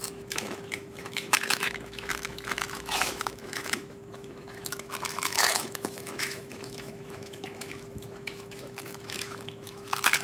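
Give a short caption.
Several people crunching and chewing pani puri: the crisp, hollow fried puri shells crack as they are broken open and bitten, in short irregular bursts of crunching. A faint steady hum runs underneath.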